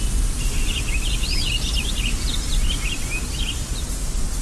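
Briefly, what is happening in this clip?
Outdoor ambience.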